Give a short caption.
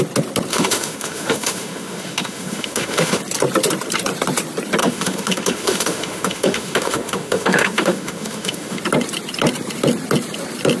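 Dry vines, twigs and leaves crackling and snapping as overgrown branches are pulled and broken off by hand, with rustling of foliage.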